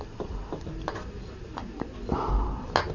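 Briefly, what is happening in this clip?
Handling noise from two bullet tweeters held and turned in the hands.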